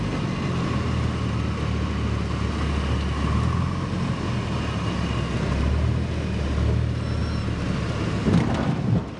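Light bush plane's piston engine and propeller droning steadily, heard from inside the cockpit. Near the end, irregular knocks and rattles come through as the plane comes down onto the gravel airstrip.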